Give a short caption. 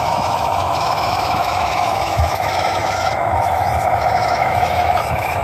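WPL C44KM scale RC crawler truck's small electric motor and gearbox whining steadily as it crawls over rock, with its tyres scraping on the stone.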